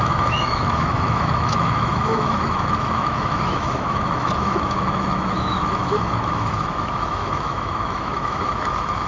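Propane burner running steadily under a saucepan: an even rushing hiss over a low rumble, with a faint steady tone in it, easing off slightly toward the end. The owner thinks the burner is running out of propane.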